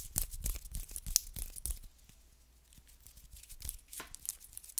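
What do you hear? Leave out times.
Long acrylic fingernails clicking, scratching and rubbing together right at a microphone in fast, crackly runs, with low thumps from the hands brushing near it.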